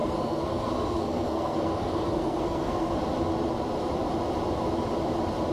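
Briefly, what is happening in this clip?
Steady cockpit noise of a NASA ER-2 high-altitude aircraft in cruise, from its single General Electric F118 turbofan engine and the airflow. It is a constant loud rumble with a steady hum in it and no change throughout.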